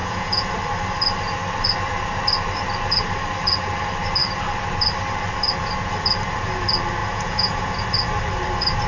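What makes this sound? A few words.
cricket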